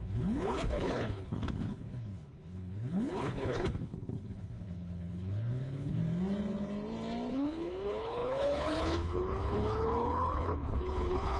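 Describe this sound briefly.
Lamborghini Aventador's V12 engine revving: several quick blips of the throttle.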